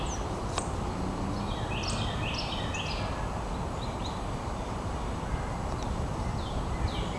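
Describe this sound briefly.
Several backyard songbirds singing and calling together, with repeated rapid trills and short high chips.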